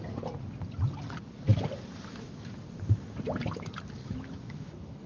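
Water lapping against the hull of a small boat riding at anchor, with a few soft, low knocks.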